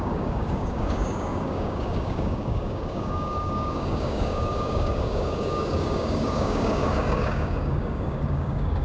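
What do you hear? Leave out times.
Steady wind and road rumble on the microphone of a moving electric scooter.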